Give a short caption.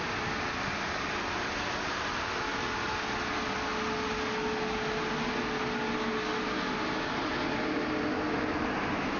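Steady noise on a cruise ship's open top deck: a constant rushing roar with several steady machinery hums running through it.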